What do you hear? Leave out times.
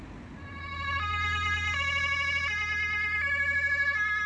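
Emergency vehicles passing on a road.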